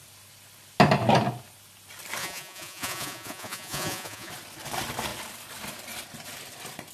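A glass pot lid knocks as it comes off about half a second in, then aluminium foil crinkles and rustles for several seconds as it is peeled from the rim of a rice pot, uncovering pulao after its dum steaming.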